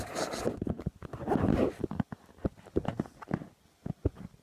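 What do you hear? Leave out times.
Handling noise from a phone camera: irregular knocks and fabric rubbing.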